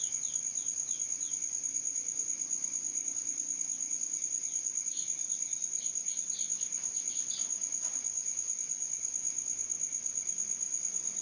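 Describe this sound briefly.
A steady, high-pitched, cricket-like insect trill that pulses evenly.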